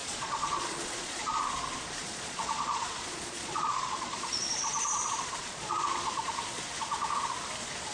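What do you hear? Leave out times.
An animal calling steadily.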